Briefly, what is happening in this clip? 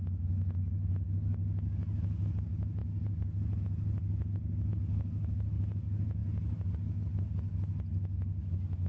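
1967 Oldsmobile convertible's engine running steadily at low cruising speed, heard from inside the open car.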